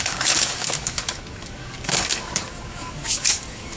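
Hot bacon fat in a freshly baked muffin tin crackling and spitting: irregular sharp pops in small clusters, the densest at the start, a few more about two seconds in and again past three seconds.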